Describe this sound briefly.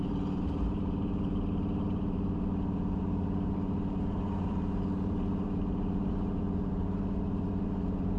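1968 Dodge Charger's 383 big-block V8 pulling away.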